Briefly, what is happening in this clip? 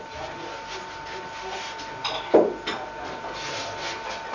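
A steady high-pitched hum runs under indoor room sound: scattered knocks and clicks from handling and movement, with faint voices in the background.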